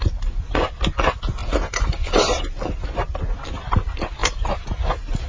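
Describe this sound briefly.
Close-miked wet eating sounds.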